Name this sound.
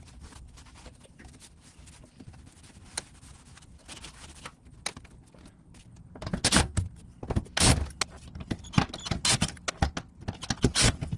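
hand tools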